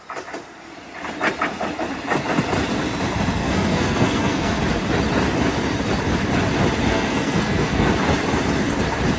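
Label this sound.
subway train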